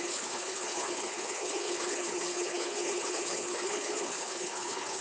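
A small electric motor running steadily and moving air: a constant whooshing hiss with a steady low hum beneath it.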